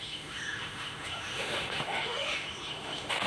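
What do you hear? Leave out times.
Outdoor ambience of birds chirping rapidly and repeatedly.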